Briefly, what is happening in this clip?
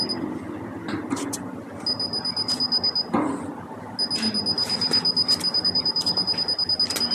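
Satellite finder meter beeping: rapid high-pitched beeps in three runs that start and stop as the dish's LNB is turned.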